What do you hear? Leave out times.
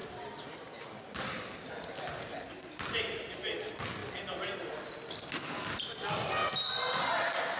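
Basketball bouncing and sneakers squeaking on a hardwood gym floor, with crowd chatter echoing in the large hall.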